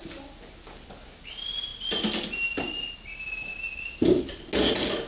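Paint roller on an extension pole: a thin, high squeak in a few short steady tones, each a little lower, then two loud knocks and a scrape as the roller is dipped and worked in the paint bucket about four seconds in.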